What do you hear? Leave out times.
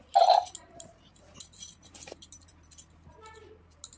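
Short voice-like sounds.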